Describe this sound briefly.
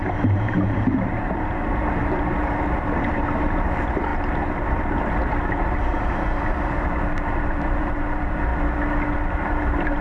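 Underwater sound inside a large aquarium tank: a steady machine hum with several constant tones over a low rumble, from the tank's pumps and filtration carried through the water.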